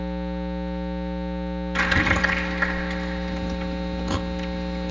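Steady electrical mains hum from the sound system. About two seconds in there is a brief rustle, followed later by a couple of faint clicks.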